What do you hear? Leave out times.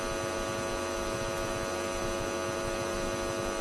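Steady electrical mains hum from the room's sound system, with no speech.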